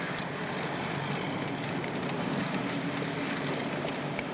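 Car engine running steadily with road and tyre noise, heard from inside the cabin as the car drives slowly along.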